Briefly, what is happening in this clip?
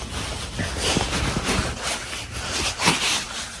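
Winter coat fabric rustling and scraping close to the microphone in a run of short, irregular strokes, as hands search the coat's pockets and zips for a knife.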